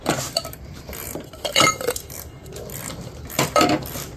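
Sharp metallic clinks of a ratchet, socket and tin can holding bolts being handled on the car's fender. One loud ringing clink comes about two seconds in, and a quick cluster of clinks comes near the end.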